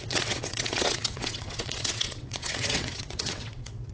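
Foil wrapper of a trading-card booster pack crinkling and tearing as it is worked open with a folding knife, the crackling dying away about three and a half seconds in as the cards come out.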